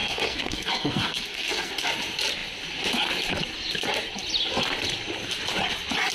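A pit bull–type dog moving about close to the microphone as it jumps up at the person holding the camera, with irregular clicks and knocks.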